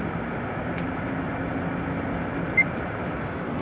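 A desktop PC booting, with a faint steady running noise and one short, high beep from the motherboard's POST speaker near the end. The single short beep signals that the power-on self-test passed.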